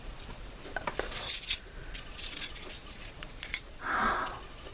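Small metal scrapbooking charms, bronze-tone gears and a filigree round setting, clinking lightly together in a hand: a few sharp little ticks, the loudest about one and a half seconds in and again just before four seconds, followed by a brief soft rustle.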